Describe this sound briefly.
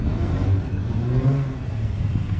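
Yamaha XJR1200's air-cooled inline-four motorcycle engine revving up and down in short throttle bursts through a tight slalom.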